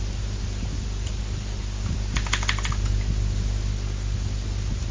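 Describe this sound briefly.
Computer keyboard keystrokes, sporadic and in small clusters of quick presses, as shell commands are typed. A low steady hum lies under them.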